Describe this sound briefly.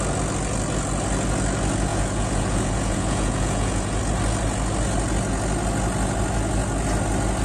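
Mahindra 585 DI tractor's diesel engine running steadily under load at about 1400 to 1500 rpm, powering a belt-driven groundnut thresher whose drum and belts run with it.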